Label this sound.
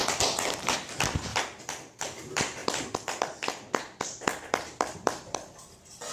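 applause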